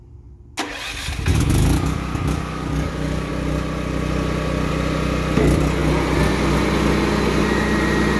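Westinghouse WGen5300DF portable generator's engine starting up on its own about a second in, triggered by the automatic transfer switch sensing lost utility power, then settling into a steady run.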